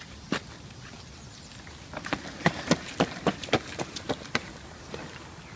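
Quick footsteps on asphalt, a run of about ten sharp taps at roughly four a second lasting a couple of seconds, with a single tap before them.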